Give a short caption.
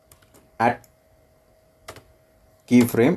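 Computer keyboard typing: a few faint, scattered keystrokes between short spoken words.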